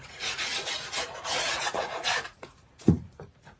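Glue bottle tip rubbed and scraped across paper, a dry scratchy rasp lasting about two seconds, then dying away.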